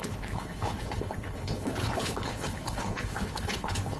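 Halwa bubbling and spattering in a pot as it is stirred with a wooden spoon, a steady run of small irregular pops and ticks: the sugar syrup boiling down on high heat.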